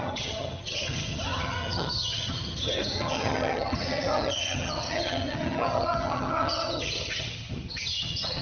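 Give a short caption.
A basketball game in a gym: the ball bouncing on the court amid many short knocks, with players and spectators shouting and talking throughout, echoing in a large hall.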